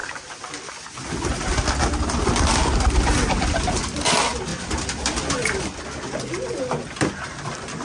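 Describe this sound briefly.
Domestic fancy pigeons cooing steadily in a loft, low repeated coos, with a few sharp clicks and knocks from handling a steel bowl of grain at the feeders.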